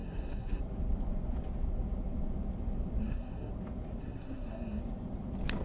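Car engine and tyre noise heard from inside the cabin as the car drives slowly, a steady low rumble. A single sharp click sounds near the end.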